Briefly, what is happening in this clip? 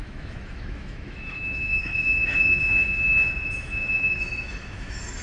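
CSX freight train's hopper cars rolling past with a steady low rumble of wheels on rail.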